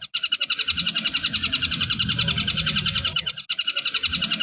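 Tengkek buto kingfisher calling: a rapid, even chatter of sharp notes, about a dozen a second, that breaks off briefly twice, with a faint low hum underneath.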